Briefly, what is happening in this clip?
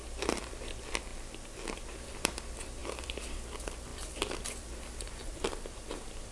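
Chewing on a mouthful of crunchy chunks of compressed cornstarch, close to a lapel microphone: irregular crisp crunches and snaps.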